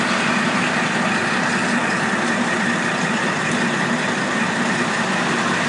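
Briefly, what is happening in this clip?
KiHa 48 diesel railcar's engine idling steadily while the railcar stands still.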